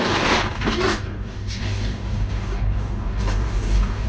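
A partition capsule door being handled and opened: knocking and rattling for about a second, then a steady low hum with a few faint clicks.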